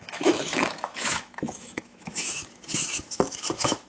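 Packaging being handled: cardboard box and foam packing inserts shifting and rubbing, with irregular rustles, scrapes and light knocks.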